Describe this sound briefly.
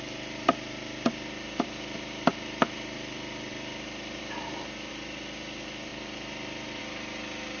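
A large knife blade chops into the base of a sugarcane stalk on a wooden board.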